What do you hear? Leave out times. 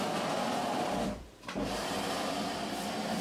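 Wooden desk being shifted and slid across the floor on furniture sliders: a few knocks and clatters.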